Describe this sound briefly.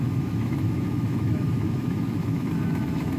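Jet airliner cabin noise while taxiing: a steady low rumble from the engines at taxi power and the aircraft rolling along the taxiway, with a faint steady whine above it.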